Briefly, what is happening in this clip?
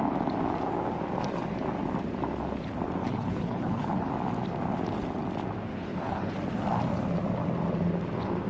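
Car driving on a snow-covered road: steady engine and tyre noise, with wind noise on the microphone.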